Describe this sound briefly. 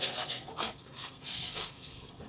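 Two people sparring on gravel: irregular short bursts of quick exhalations and feet scuffing and crunching on gravel.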